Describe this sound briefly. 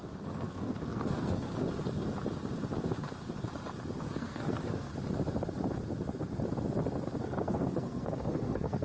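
Wind buffeting the microphone over the rumble of a vehicle driving along a dirt road: a loud, steady rush with uneven gusts.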